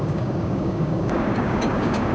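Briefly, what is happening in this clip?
Steady noise inside an Airbus A350-900's cabin in cruise, with air and engine noise weighted toward the low end, changing in level and colour at a few points.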